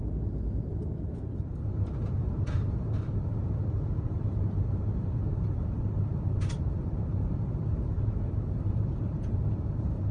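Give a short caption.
Steady cabin noise of an Airbus A330 cruising at altitude: a constant drone of engines and airflow with a strong low hum. A few light clicks come through it.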